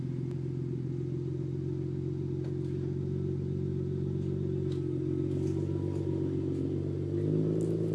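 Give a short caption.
BMW N54 twin-turbo inline-six in an E61 535i wagon, breathing through a custom exhaust with muffler delete and H-pipe, started warm.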